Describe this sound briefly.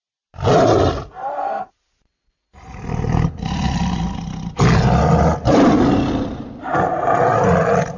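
Big cat roaring and snarling: a series of about five loud, separate calls with dead silence between them. The first call drops in pitch.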